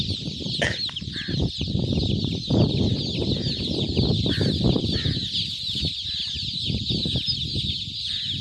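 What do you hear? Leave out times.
Hundreds of newly hatched chicks peeping all at once: a dense, unbroken chorus of high chirps over an uneven low rumble.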